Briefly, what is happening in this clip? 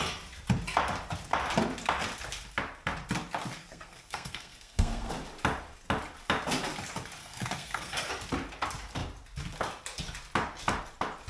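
Crumbly old brickwork being pulled down by hand, without power tools: bricks and rubble knocking and clattering in quick, irregular knocks.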